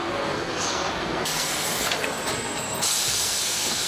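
Machinery noise on a car assembly line, a continuous din with two long bursts of loud hissing, the first with a thin high whistle in it.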